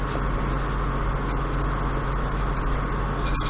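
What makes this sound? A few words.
paintbrush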